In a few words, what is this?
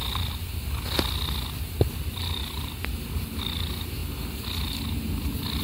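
cat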